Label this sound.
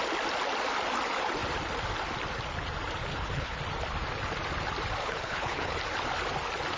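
water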